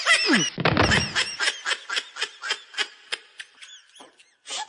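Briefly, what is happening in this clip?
Loud laughter in rhythmic ha-ha pulses, in three stretches that each cut off abruptly into a moment of silence.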